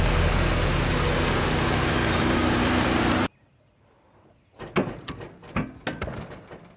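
Wood-Mizer LX150 portable sawmill's engine running steadily, stopping abruptly about three seconds in. After a short silence, a few footsteps crunch on gravel.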